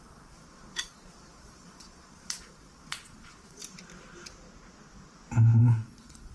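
A few faint, sharp clicks of small plastic wire connectors being handled and pushed into a model car's dashboard part. A little over five seconds in comes a man's short hum, the loudest sound.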